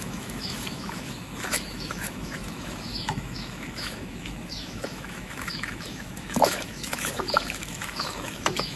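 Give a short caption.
Wild greens being stirred in a large stainless-steel stockpot of boiling water: faint splashing and bubbling, with scattered clicks and a few sharp knocks of a wooden spatula against the pot.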